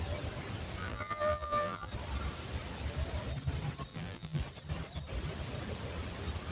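A cricket chirping: three short, high chirps, then after a pause a run of five more at about three a second.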